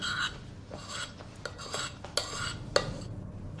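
A metal spoon scraping and clinking against a plate as someone eats: about five short scrapes, with a sharper click near the end.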